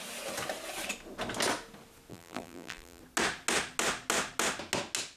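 Hammer driving nails into wooden door casing: a quick, even run of sharp strikes, about three to four a second, beginning a little past halfway. Before it come a second or two of rustling and a single knock.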